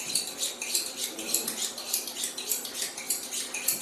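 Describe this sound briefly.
Kitchen knife being honed on a sharpening rod.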